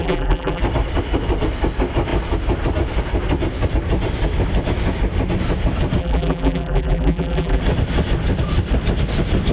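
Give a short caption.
LNER N7 0-6-2 tank locomotive No. 69621 steaming past with a goods train, its exhaust beats giving a regular pulse.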